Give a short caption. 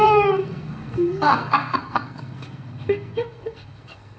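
Small shaggy dog panting quickly.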